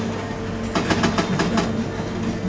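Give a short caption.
Stern's The Sopranos pinball machine in play: sharp clicks of the flippers and solenoids as the ball is struck.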